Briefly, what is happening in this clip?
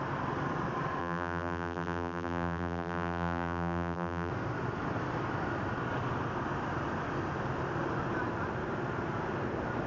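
Dense motorbike traffic heard while riding along with it: a steady rumble of many small scooter engines mixed with wind noise on the microphone.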